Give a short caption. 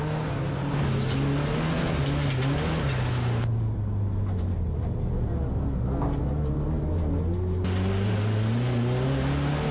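Folk-race car engine heard from inside the cabin, revving up and dropping back again and again as the car accelerates and lifts through the corners, with road noise underneath. The engine is pulling evenly after its spark plugs and ignition coil were changed, injectors cleaned and timing adjusted.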